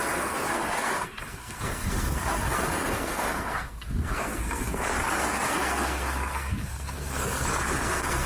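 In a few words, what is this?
skis on snow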